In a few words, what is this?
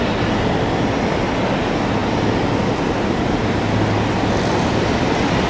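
jet engine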